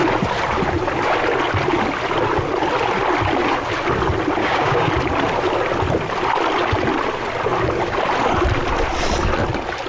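Running river water, a steady splashing rush with occasional low thumps, cutting off suddenly near the end.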